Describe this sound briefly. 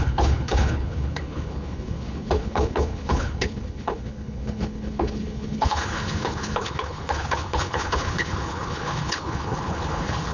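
Cleaver chopping crispy roast pork belly on a round wooden chopping block: sharp, irregular chops.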